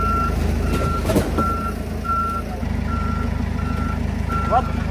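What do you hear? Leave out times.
Forklift engine running.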